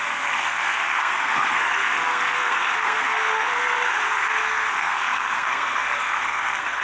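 Congregation applauding steadily, tapering off a little near the end, with a faint violin playing underneath.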